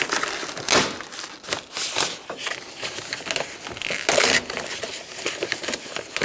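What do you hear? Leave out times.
Plastic door vapor barrier being peeled off the steel inner door panel: crinkling of the sheet and sticky tearing as it pulls free of its adhesive, on and off.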